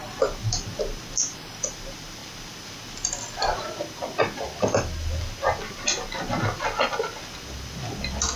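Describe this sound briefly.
Irregular light clicks and taps of fingers and a small screwdriver working screws and plastic on the underside of an HP Pavilion dv6 laptop, with a few sharper clicks.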